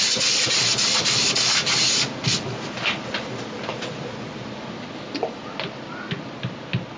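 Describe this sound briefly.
Paper towel rubbed quickly back and forth over an oil whetstone held in a guided knife-sharpening system's stone holder, wiping it down. The rubbing grows louder.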